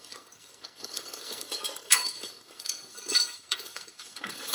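Metal exhaust tubing and fittings clinking and knocking irregularly as they are handled and test-fitted, with the sharpest knock about two seconds in.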